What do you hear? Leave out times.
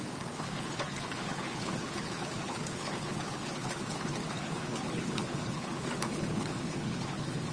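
Steady rain falling, with occasional sharper ticks of single drops striking close by; no thunder.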